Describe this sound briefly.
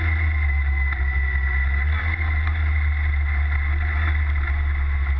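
Redline Revolt off-road buggy's engine running under load, its revs rising and falling repeatedly as it is driven along a rough dirt track, over a heavy, steady low rumble.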